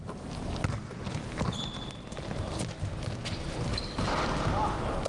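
Basketball bouncing on an indoor gym floor: a handful of irregular bounces from dribbling, the sharpest about half a second in, over the background noise of players in the hall.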